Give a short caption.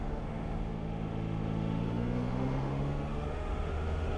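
Yamaha Tracer 9 GT's 890 cc three-cylinder engine running on the move, heard over steady wind and road rush at the helmet.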